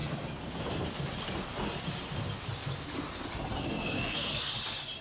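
Glass bottles and jars crashing and grinding in the rear hopper of a Dennis Elite refuse truck: a loud, continuous clatter of breaking glass, very noisy, with a harsher high scraping in the last second or so.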